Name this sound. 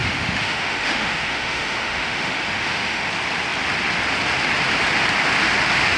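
rain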